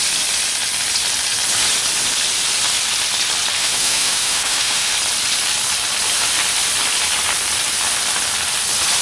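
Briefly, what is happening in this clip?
Pieces of fish rubbed with turmeric and chilli frying in hot oil in a wok: a loud, steady sizzle.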